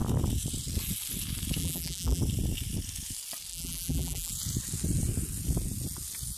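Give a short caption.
Chicken pieces sizzling on a hot stone slab over a wood fire, a steady hiss, with wind rumbling in uneven gusts on the microphone.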